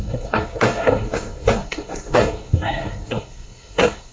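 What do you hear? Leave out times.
Irregular sharp clicks and knocks of a mobility scooter's plastic display panel housing being handled and pushed into place on the tiller.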